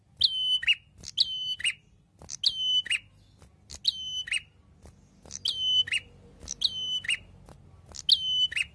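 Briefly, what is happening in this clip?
Caged tailorbird singing.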